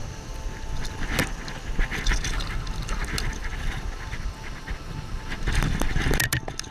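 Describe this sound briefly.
Metal pliers clicking and rattling against the treble hooks of a plastic needlefish lure while a bluefish is unhooked by hand. It comes as a run of sharp knocks and clatters.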